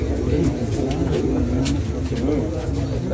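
Indistinct, low-level men's voices in conversation, too muffled to make out words.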